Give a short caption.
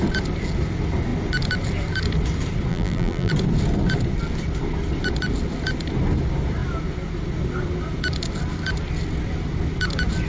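Cabin noise of an MTR East Rail line R-Train electric multiple unit running at speed: a steady low rumble from the wheels on the rails, with short clicks coming through at irregular intervals.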